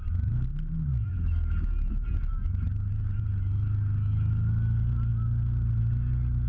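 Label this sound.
vehicle engine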